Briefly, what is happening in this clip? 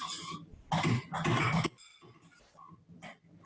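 Stirring a thick, moist burger mixture of mashed roast vegetables, cracker crumbs and grated mushroom in a bowl.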